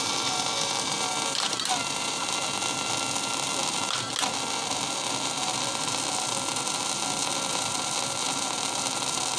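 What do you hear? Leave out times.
Sony WM-190 Walkman playing a cassette at full volume through a speaker, giving a steady hiss with faint thin tones instead of clean sound: its failing electrolytic capacitors are to blame.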